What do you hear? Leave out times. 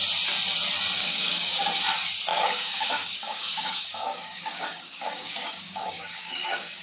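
Tamarind water sizzling loudly as it hits the hot pan of frying onion, tomato and dried red chillies.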